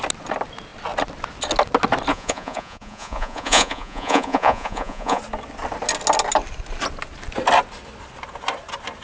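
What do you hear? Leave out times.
Ratchet wrench with a 10 mm socket on an extension clicking and clinking in short, irregular spells while undoing a nut.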